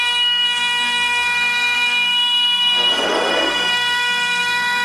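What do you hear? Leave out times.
Piper Seneca stall warning horn sounding continuously as one steady buzzing tone, the sign of the aircraft being flown on the edge of the stall in slow flight. A few brief muffled noises come over it.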